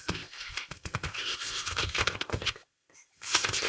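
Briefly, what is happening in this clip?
Paper rustling and small clicks and taps as a hardcover picture book is handled.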